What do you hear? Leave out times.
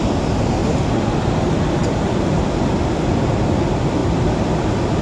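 Bharachukki Falls on the Kaveri river: a loud, steady rush of a large volume of water pouring down the rock faces.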